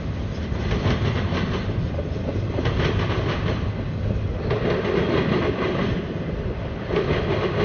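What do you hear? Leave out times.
A freight train of empty flatcars rolling past.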